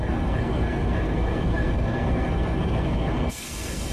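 Amtrak diesel locomotive idling at the platform, a loud steady low rumble. A sudden loud hiss starts about three and a half seconds in.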